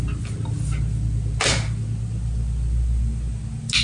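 Steady low hum with faint brief rustles, and one short sharp whoosh about one and a half seconds in.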